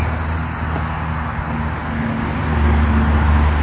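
Insects chirring in a steady high-pitched drone, over a low hum that grows louder about three seconds in.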